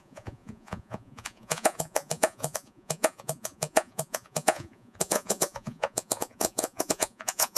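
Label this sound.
trackball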